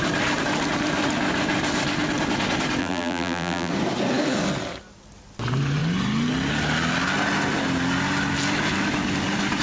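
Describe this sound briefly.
Lexus LX570's V8 revved up hard and held at high revs while its wheels spin and dig in loose rock, unable to climb without front and rear lockers.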